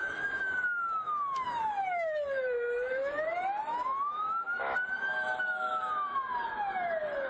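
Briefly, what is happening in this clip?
Ambulance siren wailing.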